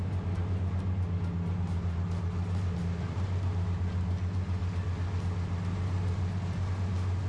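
A vehicle engine running at a steady speed: a continuous low drone, with a higher hum that fades in and out every second or so.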